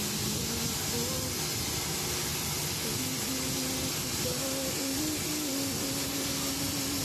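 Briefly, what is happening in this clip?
Steady loud hiss of a multi-torch oxy-fuel flame-cutting machine, its torches burning through steel plate.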